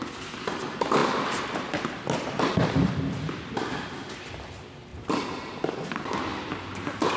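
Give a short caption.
Tennis balls being struck by rackets and bouncing on hard indoor courts: irregular sharp pops that echo in the hall.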